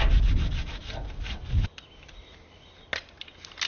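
Cloth rubbing and wiping on the steel container door around the lockbox holes to clean them before sealing. The rubbing stops abruptly about two seconds in, followed by two short clicks.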